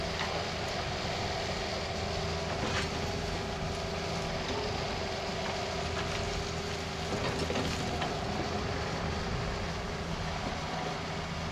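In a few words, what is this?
dump truck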